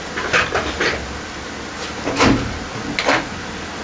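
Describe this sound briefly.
A handful of short knocks and clicks, about five.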